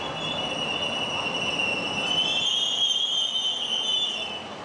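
Metro Rail light-rail train (AnsaldoBreda P2550, car 710) moving past close by, its wheels squealing on the rails over the rumble of the cars. The high squeal holds several tones, swells to its loudest around the middle and dies away near the end.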